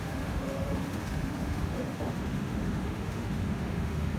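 Steady heavy rain from a thunderstorm falling on pavement, with small drop ticks scattered through it.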